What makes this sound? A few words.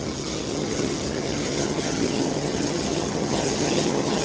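ocean surf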